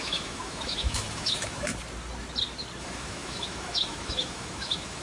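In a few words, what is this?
bird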